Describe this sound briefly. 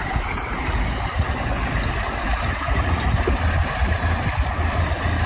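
Narrowboat engine running at low revs with a steady low hum, moving the boat slowly through a canal lock.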